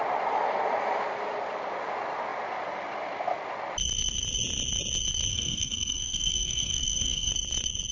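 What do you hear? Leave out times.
Road and engine noise heard from a car in slow traffic.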